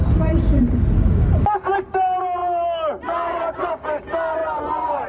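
A man chanting slogans through a handheld megaphone amid a crowd of marchers, in loud, drawn-out shouted phrases; the chanting starts abruptly about one and a half seconds in. Before that, voices over a heavy low rumble.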